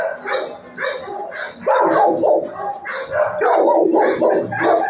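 Dogs in a shelter kennel block barking repeatedly, short barks of differing pitch overlapping one another, loudest about two seconds in and again around four seconds in.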